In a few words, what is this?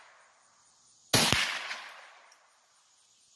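rifle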